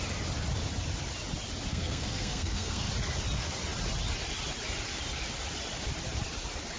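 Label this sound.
ambient noise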